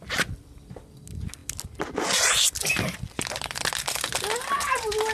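Rustling and crackling handling noise from the phone being moved about, with many small clicks that thicken in the second half.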